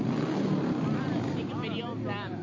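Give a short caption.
Harley-Davidson V-twin motorcycles riding past, their engines running steadily and swelling as riders go by, with crowd voices and shouts over them.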